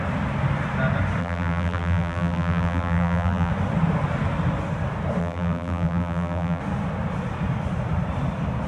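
Steady background rumble and hiss of a large gym hall, even throughout, with one short tick near the end.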